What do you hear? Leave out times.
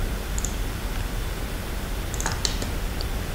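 Scattered light clicks of a computer mouse, about a dozen at irregular intervals, over a steady low hum.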